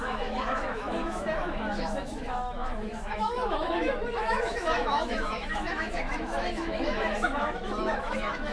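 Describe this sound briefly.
Many women talking at once in small groups, overlapping conversations merging into a steady chatter in a large room.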